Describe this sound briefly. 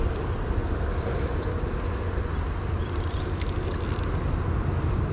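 Steady low rumble of wind and flowing river water.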